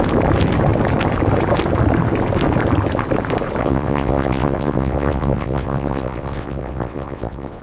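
Batchoy broth boiling hard in a wide pan: a dense bubbling full of small pops that fades away near the end.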